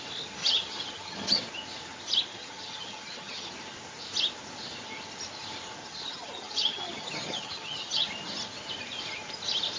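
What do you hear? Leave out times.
Small songbirds calling.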